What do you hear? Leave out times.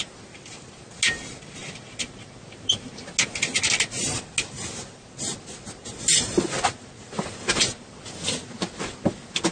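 Metal bar clamps being handled and tightened on an MDF cabinet: irregular sharp clicks and knocks of metal on metal and on board.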